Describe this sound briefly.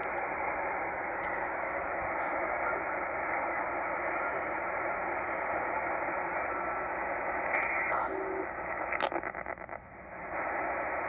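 Tecsun H-501x shortwave receiver hissing with band noise in upper sideband as it is tuned up through the 14.6–14.7 MHz utility band.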